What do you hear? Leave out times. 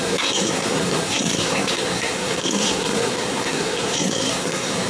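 A nursing mother cat purring while her kittens suckle.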